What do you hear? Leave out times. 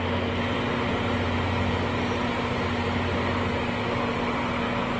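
A steady low mechanical hum with a constant low tone and a faint hiss over it.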